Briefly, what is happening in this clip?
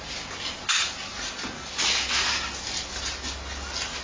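Snooker balls clicking as they are handled and set down on the table: two sharp clicks.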